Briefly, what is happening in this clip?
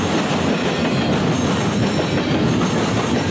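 Norfolk Southern intermodal freight train's double-stack container well cars rolling past at close range: a loud, steady rolling noise of steel wheels on the rails.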